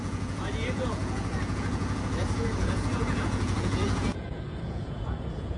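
Outdoor street ambience: indistinct chatter of several people over a steady low rumble of traffic and engines. The background changes abruptly about four seconds in, to a thinner ambience with distant voices.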